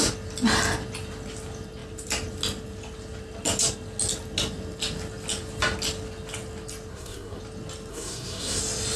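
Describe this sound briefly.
Mukbang eating sounds: metal forks clicking and scraping on plastic plates as chowmein noodles are twirled and lifted, with chewing and small mouth noises in between. A faint steady hum sits underneath.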